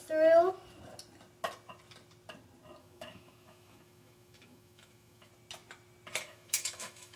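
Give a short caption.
Scattered light clicks and knocks of a pin and 3D-printed plastic parts being handled and fitted together on a jigging-machine frame.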